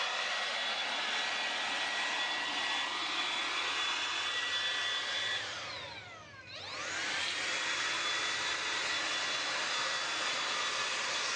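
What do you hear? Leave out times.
DeWalt handheld leaf blower running at full speed with a steady whine over the rush of air.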